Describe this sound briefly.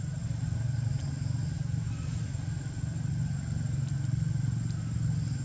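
Outdoor background: a steady low rumble like distant engines.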